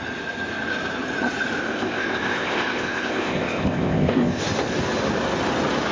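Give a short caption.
Passenger train running, heard from an open carriage window: a steady rumble and clatter of wheels on the rails as it runs close past another train on the next track.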